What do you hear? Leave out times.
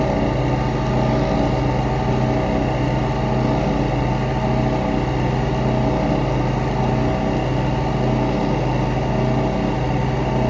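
Nespresso Vertuo Next capsule coffee machine running its brew cycle, spinning the capsule while it pours.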